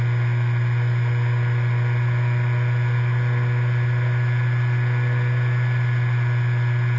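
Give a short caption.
Motor and propeller of a radio-controlled model aircraft, heard from its onboard camera.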